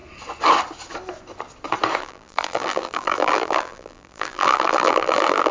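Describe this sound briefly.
Plastic card sleeves and rigid plastic top loaders being handled: crinkling, clicks and taps.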